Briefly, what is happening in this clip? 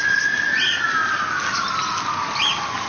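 A siren wailing.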